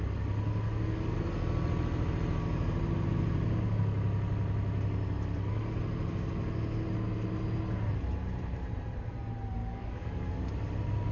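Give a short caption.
Cummins ISL diesel engine and ZF automatic transmission of a 2008 NovaBus LFS city bus, heard from inside the passenger cabin while driving. The engine note rises and falls repeatedly with speed, over a steady low road rumble.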